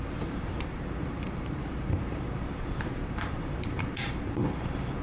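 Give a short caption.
Plastic LEGO bricks being pressed onto a model car, clicking as they snap together.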